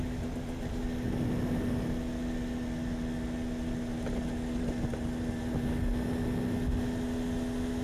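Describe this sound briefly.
Small Polini-tuned moped engine running at a steady cruising speed, a constant high-pitched drone with wind and road noise.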